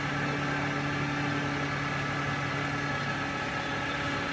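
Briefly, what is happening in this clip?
Impact pulverizer for grinding sawdust into wood powder, driven by a large electric motor through V-belts, running steadily: an even mechanical hum with a higher whine over it.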